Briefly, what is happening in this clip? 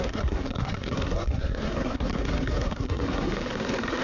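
Fire-department helicopter flying low and coming in to land: a continuous, loud rotor and turbine noise.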